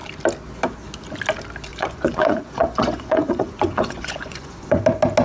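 Thick oatmeal-and-water slurry sloshing and slapping inside a plastic blender jar as the jar is handled, in a quick, irregular series of wet knocks.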